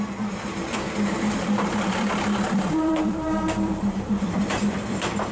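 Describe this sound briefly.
Diesel railcar passing slowly at arm's length, its engine droning steadily while its wheels give irregular clicks and knocks over the rails.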